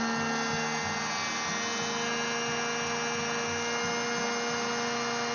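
Electric heat gun running steadily: its fan motor gives a constant whine over the rush of blown air, and it starts to wind down right at the end.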